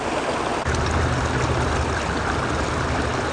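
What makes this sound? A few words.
stream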